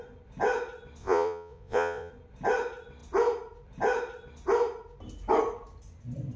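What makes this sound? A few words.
dog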